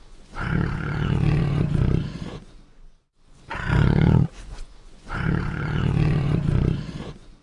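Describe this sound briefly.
Bengal tiger roaring.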